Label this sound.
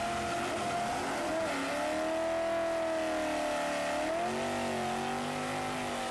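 drag race car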